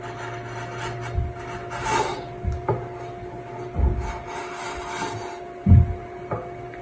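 A hand file scraping the edge of a wooden stool seat in short, irregular strokes while it is faceted, with a couple of dull knocks about three and a half and five and a half seconds in. A faint steady hum sits underneath.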